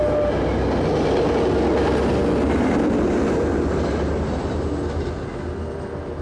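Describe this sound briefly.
NJ Transit train passing over a road level crossing.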